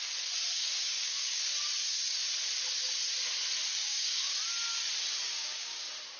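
NGG16 Garratt steam locomotive No. 129 letting off steam in a loud, continuous hiss that eases off near the end, followed by a short, sharp burst.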